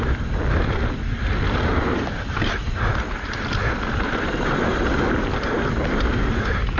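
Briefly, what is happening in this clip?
Mountain bike running fast down a dirt trail, with tyres rolling and the frame rattling over bumps. Wind rushes steadily over the microphone, and knocks come throughout.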